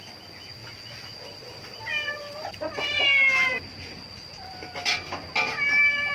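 Domestic cat meowing repeatedly: several drawn-out meows that bend in pitch, the loudest about three and a half seconds in. Two sharp clicks come about a second apart near the end.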